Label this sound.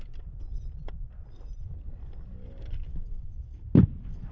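gunfire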